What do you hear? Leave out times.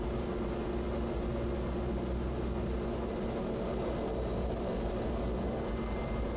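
Cessna Grand Caravan's Pratt & Whitney PT6A turboprop running steadily at low taxi power, heard inside the cabin. A steady high turbine whine sits over the low drone of the engine and propeller.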